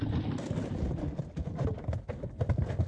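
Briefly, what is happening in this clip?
A largemouth bass flopping on ice in a cooler: a loud, irregular rattle and knocking of ice and fish against the plastic.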